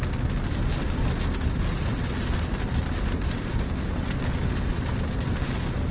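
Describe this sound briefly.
Steady road noise inside a moving Chevrolet Spark's cabin: tyre roar and engine hum, with no change in level.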